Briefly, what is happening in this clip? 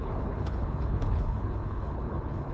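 Car driving on a rain-wet road: steady engine and tyre rumble with a faint engine tone that drifts a little in pitch, and a few short sharp clicks.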